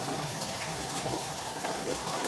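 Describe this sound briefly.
Pan of fish curry simmering on a gas stove: a steady hiss with small bubbling pops scattered through it.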